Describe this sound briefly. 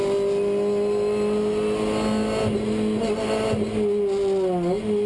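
Renault Clio race car's engine heard from inside the stripped cabin at full throttle.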